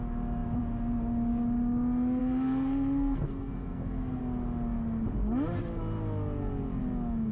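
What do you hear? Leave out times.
Porsche 718 GT4's naturally aspirated 4.0-litre flat-six with a Soul Performance exhaust, heard from inside the cabin while driving.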